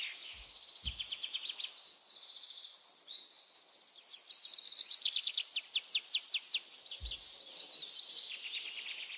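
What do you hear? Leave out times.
Animal chorus of insects and frogs.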